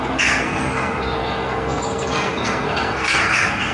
Mariahoeve, Den Haag, Nederland - Vogels mariahieve
using Sony PCM D50